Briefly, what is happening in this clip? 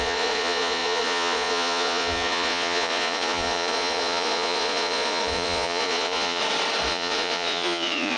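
Hoover Platinum Collection Cyclonic bagless upright vacuum cleaner running with a steady motor whine.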